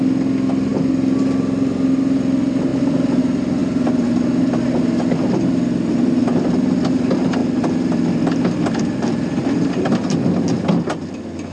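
Paintball tank's engine running steadily, heard from inside its wooden turret. Scattered clicks and knocks come in the second half, and the engine note drops away about ten and a half seconds in.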